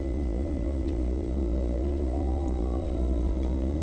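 Steady low hum with a faint steady high tone and no distinct events.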